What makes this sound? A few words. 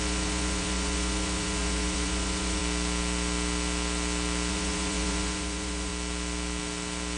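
mains hum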